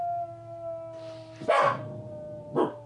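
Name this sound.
howling dog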